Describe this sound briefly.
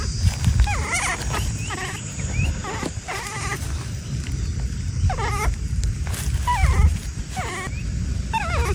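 Baby macaque calling.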